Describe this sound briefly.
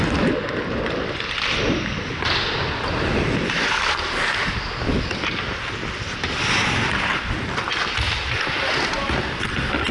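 Ice hockey play heard from a helmet camera: skate blades scraping and carving the ice.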